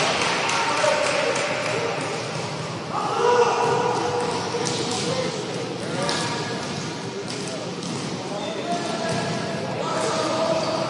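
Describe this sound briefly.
Echoing shouts from futsal players and coaches, some of them held calls, with the thuds of the ball being kicked and bouncing on the indoor court.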